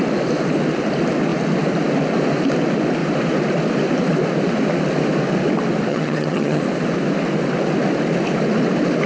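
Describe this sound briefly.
Steady rushing of river water flowing past.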